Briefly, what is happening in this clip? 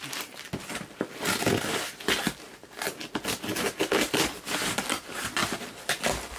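Crinkling plastic, tearing packing tape and rustling cardboard as a shipping box is opened: a plastic invoice pouch is peeled off the lid, the taped seam is torn open and the flaps are pulled back.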